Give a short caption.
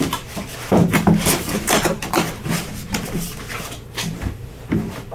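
Handling sounds on a tabletop: a scattered string of knocks, taps and light rustles as items are moved about.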